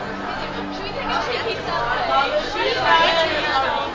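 Chatter of people on a restaurant patio and walking by, with voices getting louder and closer in the second half.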